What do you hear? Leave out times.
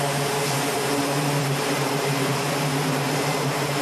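E-2 Hawkeye turboprop engines running with propellers turning: a steady drone with a low hum and a hiss over it.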